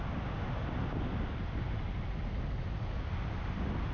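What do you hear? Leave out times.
Steady road and traffic noise from driving in city traffic, with vehicle horns giving short toots several times.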